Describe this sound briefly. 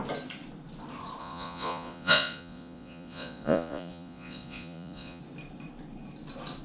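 Chopsticks and spoons clinking against ceramic bowls and plates as people eat at a table: scattered light clinks with short ringing.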